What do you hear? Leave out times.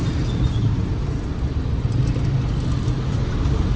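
Suzuki Mehran's 800cc three-cylinder engine running under way with road rumble, heard from inside the cabin.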